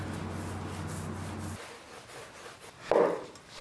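Hands rolling dough into a log on a wooden cutting board with a soft rubbing sound, then a kitchen knife cutting the dough into portions, knocking sharply on the wooden board twice near the end.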